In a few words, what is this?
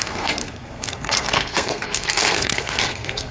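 card wrapper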